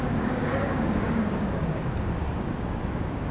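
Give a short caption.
Steady city traffic noise: a continuous hum of road vehicles.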